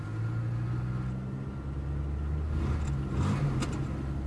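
Car engine running steadily, building up about half a second in as the car drives off, with a couple of short clicks about three and a half seconds in.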